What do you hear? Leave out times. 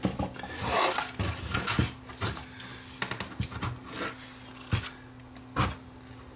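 VCR chassis and circuit board being handled and set down on a workbench.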